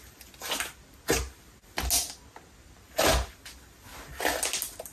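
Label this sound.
slime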